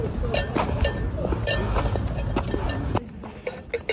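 Footsteps on a paved sidewalk, about two steps a second, over a steady low outdoor rumble. About three seconds in, the sound cuts to a quieter room with a few light clinks from a handheld tumbler.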